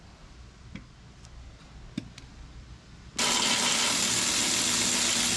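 Handheld power tool with a 3/4-inch socket running for about two and a half seconds, starting suddenly about three and a half seconds in, as it backs out a rear-shock mounting bolt on a motorcycle. Before that, a few light clicks of the socket being fitted to the bolt.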